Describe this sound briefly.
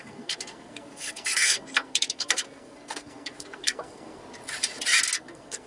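Irregular metallic clicks, rattles and scrapes from hand work on a wooden rabbit cage with wire-mesh floors, many sharp knocks in quick succession with no steady motor sound.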